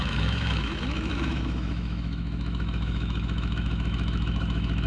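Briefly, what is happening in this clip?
Mercedes-AMG GT R twin-turbo V8 with an Fi exhaust, idling steadily for most of the time.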